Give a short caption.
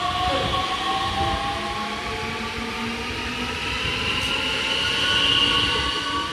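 Abellio Bombardier Talent 2 electric multiple unit accelerating away from the platform.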